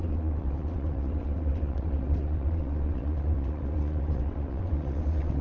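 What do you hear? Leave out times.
Moving vehicle heard from inside the cab: a steady low rumble of engine and road noise, with a faint even engine drone over it.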